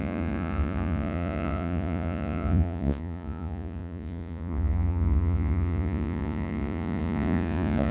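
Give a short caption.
Diesel engines of dump trucks and a wheel loader running and revving up several times, with a few sharp knocks.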